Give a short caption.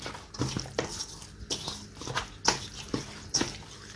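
Raw chicken drumsticks being massaged by hand with olive oil.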